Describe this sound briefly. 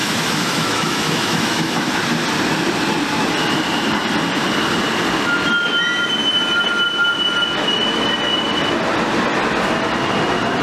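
R68A subway train pulling out of the station and running past, a steady rumble of motors and wheels on the rail.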